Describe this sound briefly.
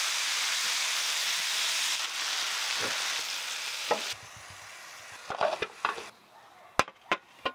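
Shredded sukuma wiki (collard greens) and onions sizzling in hot oil in a frying pan as they are stirred.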